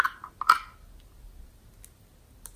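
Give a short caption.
Small plastic toy capsules and figures being opened and handled: scattered clicks, taps and rustles.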